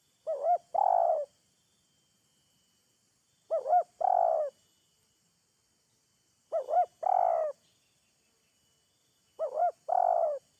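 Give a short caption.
Spotted dove cooing.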